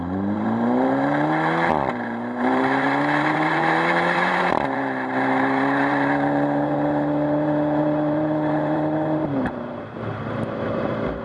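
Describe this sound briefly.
Exhaust note of a 2007 Volkswagen GTI's turbocharged 2.0T FSI four-cylinder through a Billy Boat Stealth 3-inch turbo-back exhaust, heard at the tailpipes under moderately hard acceleration.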